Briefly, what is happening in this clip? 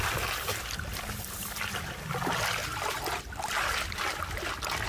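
Wet cast net being hauled by hand through shallow muddy pond water: repeated splashing and sloshing as the mesh is dragged and lifted.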